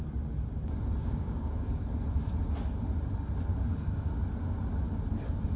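Steady low rumble of a Hokuriku Shinkansen E7/W7-series train running, heard inside the passenger cabin, with a few faint ticks.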